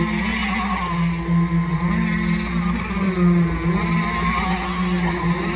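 Engine of the concrete-pumping equipment running steadily while concrete flows out of the pump hose; its pitch dips briefly about a second in and again around four seconds, as the load changes.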